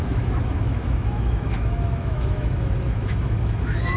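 Steady low rumble of a vehicle engine running. About three and a half seconds in, a high pitched tone sounds for about a second.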